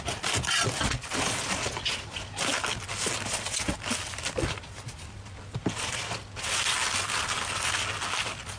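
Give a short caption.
Spring onion stalks rustling and crackling as they are handled and cut on a wooden chopping board.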